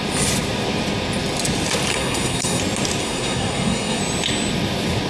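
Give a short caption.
About seven light, sharp clicks and taps at irregular intervals.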